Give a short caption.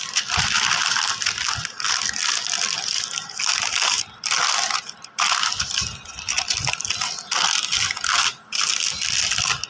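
Thin white wrapping paper crinkling and rustling in irregular bursts as it is folded and rolled around a shawarma.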